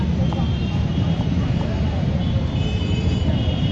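Steady low rumble of city street traffic, with a few faint knife taps as a tomato is sliced on a wooden chopping board.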